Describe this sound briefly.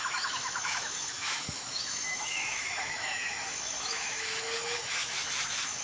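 Outdoor nature ambience: a steady high-pitched insect drone.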